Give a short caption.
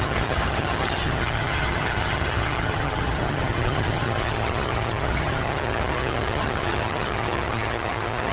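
Pickup truck engine idling.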